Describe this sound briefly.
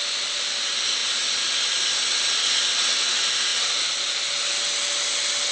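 Bench belt sander running steadily while the rifle's charging-handle block is held against the belt to sand it down.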